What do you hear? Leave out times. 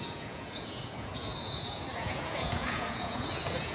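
Basketball bouncing on an indoor court during a youth game, with short high squeaks and indistinct voices and shouts from players and spectators.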